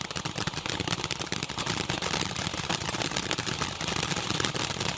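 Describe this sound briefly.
Consumer ground fountain firework (Dominator Hero Lightning) crackling faintly with a dense, steady run of rapid small pops and cracks from its strobe and crackling effects.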